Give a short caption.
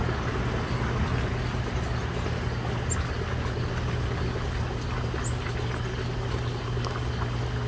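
A steady low hum of outdoor background noise.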